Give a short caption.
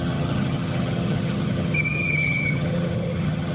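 Portable fire pump's engine running hard at high revs.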